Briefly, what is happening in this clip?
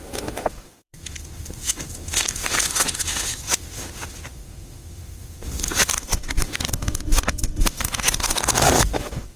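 A car tyre rolls over paper cups, crumpling them with a crackle.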